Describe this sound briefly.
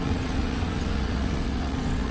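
An LCM landing craft's engines running steadily under way, a constant low drone with a steady hum above it, over the rush of the boat's wake.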